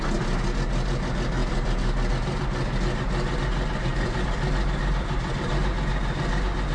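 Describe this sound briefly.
Diesel tractor engine and feed mixer running as feed is discharged into a bunk.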